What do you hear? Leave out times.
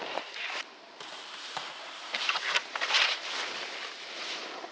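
Snowboards scraping and sliding over packed snow in uneven rushing bursts with sharp clicks, mixed with wind on the microphone.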